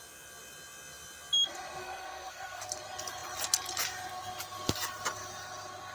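A short high beep about one and a half seconds in, then the electric drive of a Fadiel powered swivel car seat running steadily as the seat turns and slides out through the door opening, with several clicks and a sharp knock near the five-second mark.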